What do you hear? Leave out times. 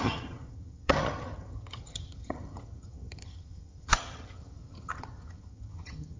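Plastic ice cream tub being opened by hand: a series of sharp plastic clicks and crackles as the lid is worked off.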